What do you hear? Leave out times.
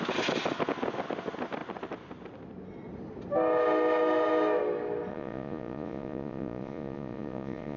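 A diesel freight locomotive's air horn sounding a long blast, a short one and another long one as the train nears a grade crossing.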